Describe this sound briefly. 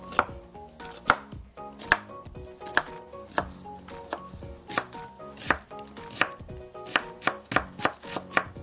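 Chef's knife chopping an onion on a wooden cutting board.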